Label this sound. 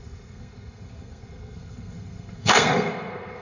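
pistol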